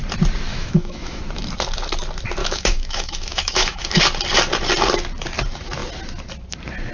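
Foil wrapper of a Donruss Elite football card pack crinkling faintly as it is torn open and the cards are slid out, a run of irregular crackles with one sharp snap a little past two seconds in and the busiest crinkling around four seconds in.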